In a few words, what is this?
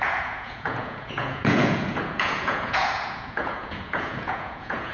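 table tennis ball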